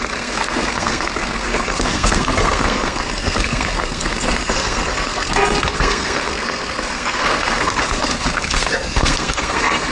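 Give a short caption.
Full-suspension mountain bike (2021 Giant Reign Advanced Pro 29) riding down a rough dirt trail, heard close up from a chest-mounted camera: continuous tyre noise over dirt, roots and rock, with frequent clattering knocks and rattles from the bike over bumps and wind on the microphone.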